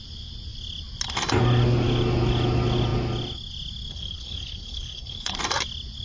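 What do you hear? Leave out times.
Small motor of a miniature model tractor running in stretches that cut off abruptly. Between them are quieter gaps with a few sharp clicks and a short, steady low hum.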